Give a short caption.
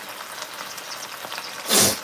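Bacon-wrapped pork loin sizzling and crackling as it sears in a skillet.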